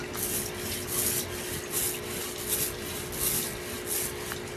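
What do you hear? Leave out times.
A small 4-inch paint roller rolling wet paint onto an aquarium's glass, a sticky, crackling hiss that comes and goes with each stroke. A steady low hum runs underneath.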